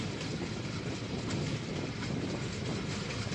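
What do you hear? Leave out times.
Railway inspection trolley running along the track: a steady loud rumble with its wheels rattling and clattering on the rails throughout.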